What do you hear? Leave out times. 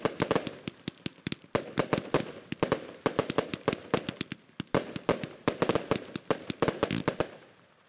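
Two 85-shot consumer firework cakes going off together, a rapid, dense stream of launch thumps and bursts.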